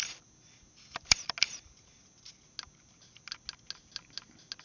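A series of short, sharp clicks as Kodi's menus are stepped through, scattered at first and then a quick run of about eight near the end.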